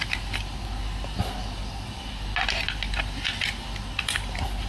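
Two AAA batteries being pressed into a plastic remote control's battery compartment: a sharp click at the start, then small scattered plastic clicks and taps, with a denser run of them about two and a half seconds in.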